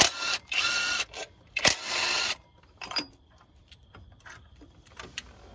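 Cordless power ratchet running in two short bursts of about half a second each, driving in the water pump bolts on a GM 5.3L V8, with sharp clicks around them. Fainter clicks and taps of the tool against the bolts follow.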